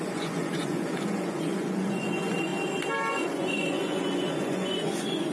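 Road traffic in the background, with several short vehicle horn toots from about two seconds in.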